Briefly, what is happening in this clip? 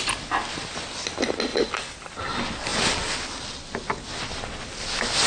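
Gloved hands handling cast-iron electrical boxes on a metal workbench.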